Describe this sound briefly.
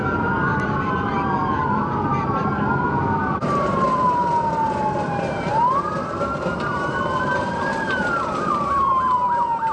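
Several police car sirens wailing at once, their rising and falling tones overlapping, over the rumble of traffic.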